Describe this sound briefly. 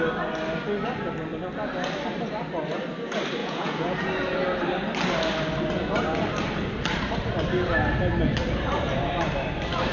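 Sharp, irregular smacks of badminton rackets hitting shuttlecocks on several courts, over steady overlapping chatter of many players in a large, echoing gym.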